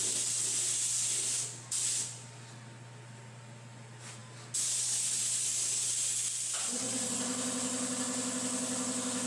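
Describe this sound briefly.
Gravity-feed spray gun hissing in bursts as it sprays white paint with compressed air.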